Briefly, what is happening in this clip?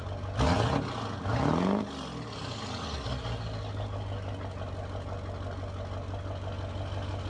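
2001 Duramax 6.6-litre V8 turbodiesel running through a straight bed-mounted exhaust stack shortly after a cold start, with diesel clatter.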